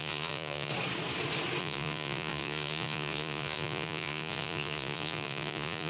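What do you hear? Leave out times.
Sweet potato slices deep-frying in hot oil and caramelizing sugar in a wok: a steady sizzle with fine crackles, over a steady low hum.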